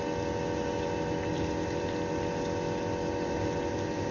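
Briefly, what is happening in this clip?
Steady sizzling of maida dough pieces deep-frying in oil on a low flame, with a steady hum beneath it.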